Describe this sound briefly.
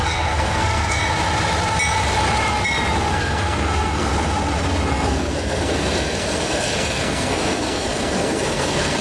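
A mixed freight train passing close by.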